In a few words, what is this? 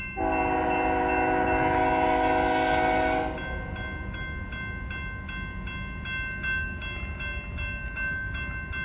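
train horn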